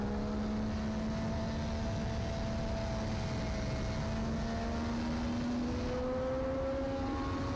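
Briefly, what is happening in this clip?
2017 Triumph Daytona 675R's inline three-cylinder engine at high revs on track, heard over heavy wind noise.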